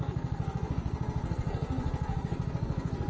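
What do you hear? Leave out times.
A small combustion engine running steadily with a fast, even beat.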